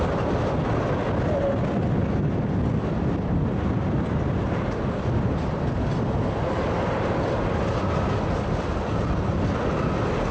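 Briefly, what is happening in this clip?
Empty ethanol tank cars of a freight train rolling past, their steel wheels running steadily on the rails.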